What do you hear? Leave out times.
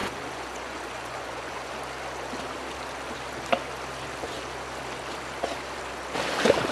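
A river rushing steadily over rocks.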